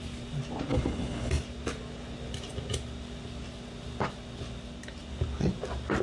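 Scattered light clicks and knocks of an airsoft Ver3 gearbox shell and a screwdriver being handled on a workbench, with a quick run of clicks near the end.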